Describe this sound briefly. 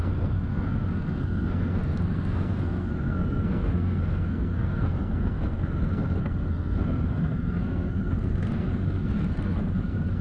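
Dirt bike engine running steadily at cruising speed on the road, with wind rushing over the microphone.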